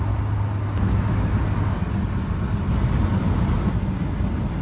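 Steady road noise of a car driving at motorway speed, heard from inside the cabin: a continuous low rumble with tyre and wind hiss.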